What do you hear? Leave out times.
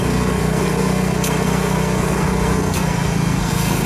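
A motor vehicle's engine running at a steady pitch while on the move, under a steady rush of road and wind noise, with a few faint clicks.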